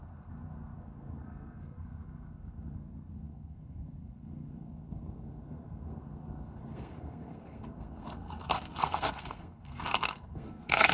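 Kittens crunching dry cat kibble, over a low steady hum; the crunches grow louder and come in quick clusters in the last few seconds.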